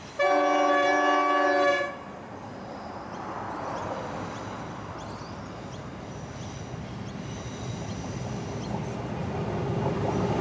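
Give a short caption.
Freight wagons rolling past with steady wheel squeal.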